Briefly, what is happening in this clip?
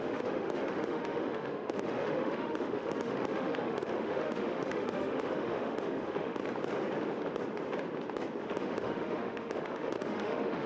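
Fireworks: a pyrotechnic waterfall of falling sparks with crackling stars bursting overhead, a dense, continuous crackle and hiss with no single big bang standing out.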